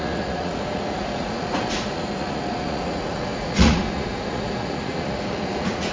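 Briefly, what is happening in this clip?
Steady hum of a ship compartment's ventilation and machinery, with a few scattered knocks and clicks.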